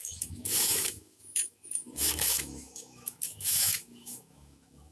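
Round chainsaw file rasping across the cutters of a saw chain, sharpening it by hand: three push strokes about a second and a half apart.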